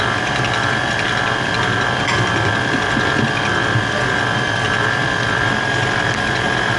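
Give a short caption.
KitchenAid tilt-head stand mixer with a wire whisk beating cream cheese, butter and powdered sugar.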